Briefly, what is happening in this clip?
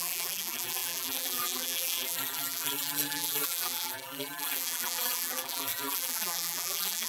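Portable electric lawn mower's motor whining.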